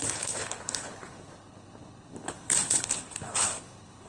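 A sheet of sticker paper rustling and crinkling as it is handled, in a few short bursts, the loudest about three seconds in.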